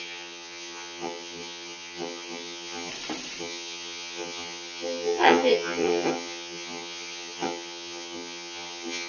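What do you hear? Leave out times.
Onions and green chillies frying in oil in a nonstick kadai with a steady sizzle, stirred with a wooden spatula.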